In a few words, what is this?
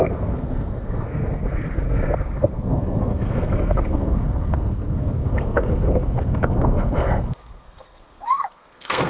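underwater water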